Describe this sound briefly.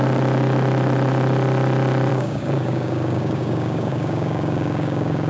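2006 Kawasaki Ninja 250's parallel-twin engine with an aftermarket Muzzy exhaust and pod air filters, running under way, heard from inside the tank bag.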